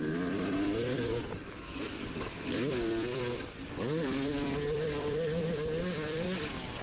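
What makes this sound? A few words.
dirt bike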